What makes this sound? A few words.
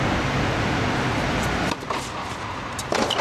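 air blower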